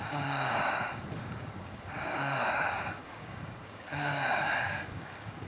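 A hiker's heavy, labored breathing close to the microphone, three long breaths about two seconds apart, while walking uphill at high altitude.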